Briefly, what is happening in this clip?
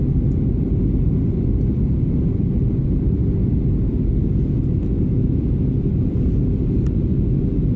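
Airliner cabin noise: a steady, loud low rumble of the engines and rushing air heard from inside the passenger cabin on approach to landing.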